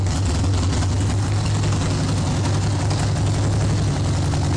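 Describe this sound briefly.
Harley-Davidson Sportster Seventy-Two's 1200 cc air-cooled V-twin running loud through its pipes while the bike is ridden, its note fairly steady. Wind noise rushes over the microphone.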